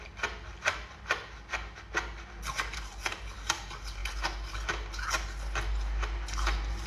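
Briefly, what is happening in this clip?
Frosty ice being bitten and chewed: many sharp crunches and crackles in quick runs.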